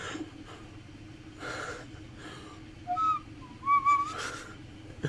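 Small 3D-printed PLA recorder blown: a few short, wavering, squeaky notes, the loudest about three and a half seconds in. Some breathing comes before and after the notes.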